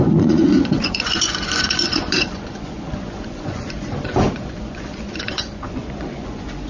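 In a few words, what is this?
glass straw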